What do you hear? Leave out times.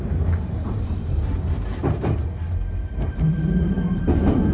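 Electric train running on track, heard from inside the front car.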